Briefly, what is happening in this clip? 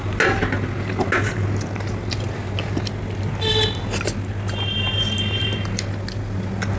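Close-miked eating of ripe mango slices by hand: soft sucking and chewing.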